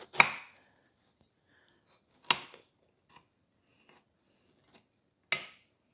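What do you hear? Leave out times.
A knife cutting a slice from a frosted layer cake.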